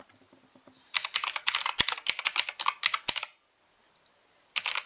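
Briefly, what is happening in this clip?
Typing on a mechanical keyboard.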